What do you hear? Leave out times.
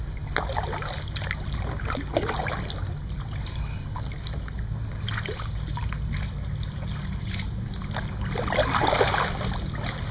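Kayak paddle blades dipping and splashing in calm water in irregular strokes, with water dripping off the blades, over a steady low rumble.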